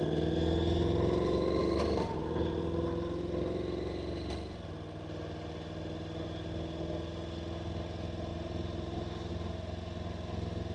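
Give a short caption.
Honda NC750X motorcycle engine, a parallel twin, running steadily at low revs.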